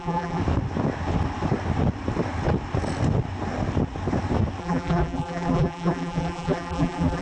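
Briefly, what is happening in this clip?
Wind rushing and buffeting hard over the microphone of a camera on a road bicycle moving at about 53 km/h, in steady irregular low thumps with no letup.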